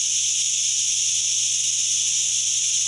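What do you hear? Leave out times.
Dense, steady chorus of insects shrilling in pine trees, a high unbroken buzz, which the title names as crickets.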